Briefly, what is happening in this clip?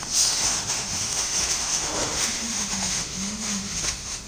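Plastic bubble wrap crinkling and rustling as hands pull it from a cardboard box and unfold it, with scattered small crackles.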